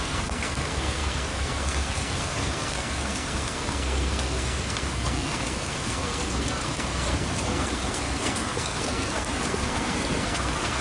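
Steady rainfall with scattered raindrop ticks that come more often near the end, over a low rumble of wind on the microphone.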